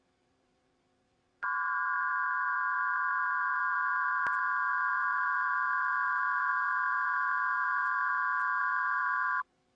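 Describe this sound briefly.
Emergency Alert System–style attention tone.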